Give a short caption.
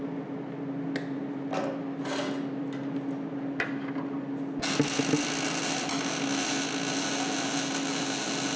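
MIG (GMAW) welder running a short-circuit-transfer arc on 14-gauge steel.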